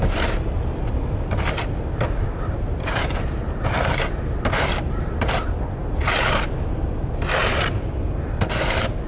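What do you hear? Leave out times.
Snow shovel scraping along a concrete sidewalk in a series of short, irregular strokes.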